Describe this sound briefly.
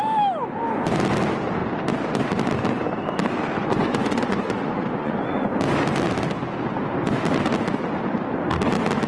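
Large fireworks display.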